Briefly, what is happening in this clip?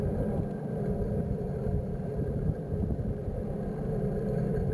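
1/6 scale radio-controlled King Tiger tank driving, with a steady engine-like drone.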